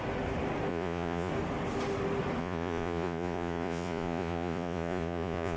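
Inline flexo printer-slotter-die-cutter-gluer carton machine running: loud, steady machine noise with a constant hum tone and a few faint clicks.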